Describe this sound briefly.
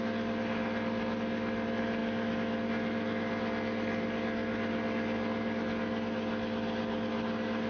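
Paramotor trike's engine and propeller running at a steady, unchanging pitch through the takeoff roll and climb.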